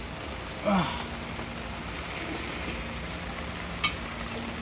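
Steady rain falling, with two sharp clicks about four seconds apart and a short sound falling in pitch about half a second in.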